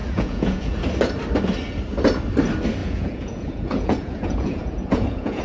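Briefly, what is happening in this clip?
Pakistan Railways passenger coaches rolling past at close range, pulling slowly out of the station. The wheels click irregularly over rail joints above a steady low rumble.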